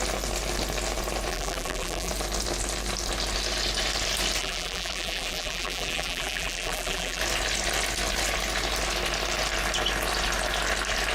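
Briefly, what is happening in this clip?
Butter foaming and sizzling faintly in a wok pan, with a few light taps as ravioli are laid into it with a spatula.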